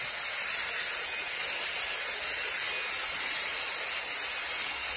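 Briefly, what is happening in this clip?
Battery-powered toy trains running on plastic track: a steady mechanical whir and hiss of the small motors and wheels.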